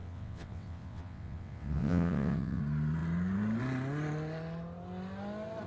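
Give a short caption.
Ferrari V8 running at low revs.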